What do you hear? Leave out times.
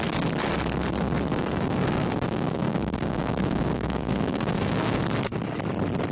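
Heavy wind rush over the microphone of a motorcycle at road speed, with a rumble of engine and road noise underneath.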